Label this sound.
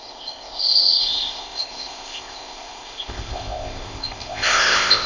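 outdoor ambience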